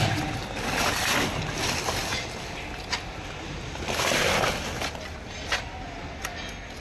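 Jute sacks rustling as they are handled and lifted, in several short noisy bursts, the loudest about four and a half seconds in, with a few sharp clicks, over a steady low background hum.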